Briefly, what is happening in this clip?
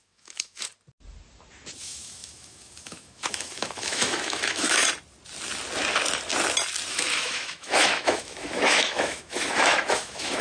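Hands squeezing, stretching and folding thick slime.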